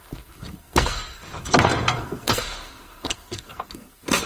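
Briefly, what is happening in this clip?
Construction work on OSB wall sheathing.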